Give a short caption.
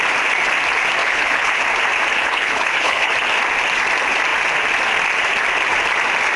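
A congregation applauding: many hands clapping steadily together.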